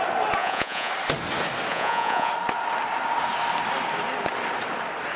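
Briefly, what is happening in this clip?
Ice hockey in play: skates scraping the ice, sticks and puck clacking, and knocks against the boards.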